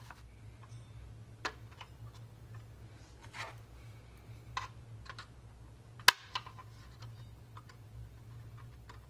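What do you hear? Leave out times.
Sharp plastic clicks and snaps as small styrene parts of Das Werk's 1/72 U9 U-boat kit are pressed into the hull and click into place, scattered irregularly.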